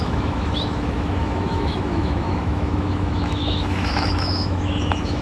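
Outdoor ambience by a pond: a steady low rumble with a faint steady hum, and scattered short, high chirps.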